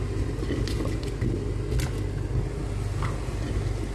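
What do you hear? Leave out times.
Onion pieces tipped from a plate into a pot of hot water with fish, giving a few scattered soft plops and light clicks over a steady low hum.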